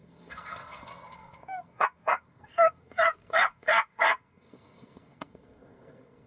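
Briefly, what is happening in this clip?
Wild turkey gobblers gobbling at close range.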